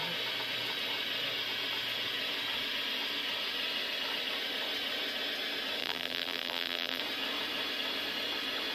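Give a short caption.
TV static: the Sony Bravia LED TV's speakers playing white-noise hiss from an empty channel with no signal.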